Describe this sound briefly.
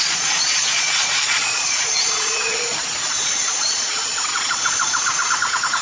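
Nature ambience.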